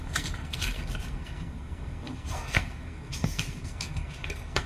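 Square sheet of origami paper being handled and folded: faint, scattered rustles and crackles of paper.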